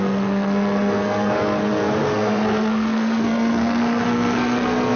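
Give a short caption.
Race car engine heard from inside the stripped cockpit, running hard on track.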